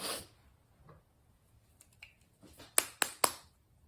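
A woman's breathy exhale right at the start, then three sharp clicks in quick succession about three seconds in.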